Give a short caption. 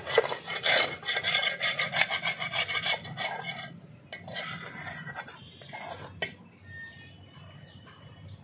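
Metal spatula scraping the inside of a black iron wok in quick repeated rasping strokes, as the dry-fried fish is scraped out. The scraping comes in two long spells with a short pause between.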